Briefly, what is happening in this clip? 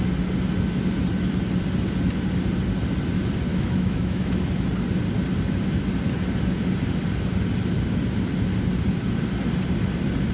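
Steady cabin noise inside a Boeing 737-700 on approach: the rumble of its CFM56-7B turbofan engines and the rush of air over the fuselage, with a steady low drone and a faint high whine held throughout.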